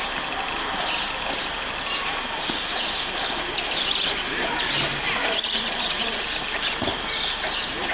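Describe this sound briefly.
Small birds chirping over and over behind a steady hiss.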